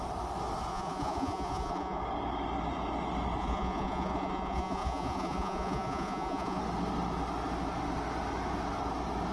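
Handheld gas torch burning with a steady, even rushing noise, its flame held on a car's low-side AC line to heat it for brazing over a pinhole leak.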